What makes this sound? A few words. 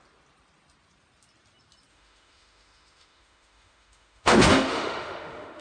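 revolver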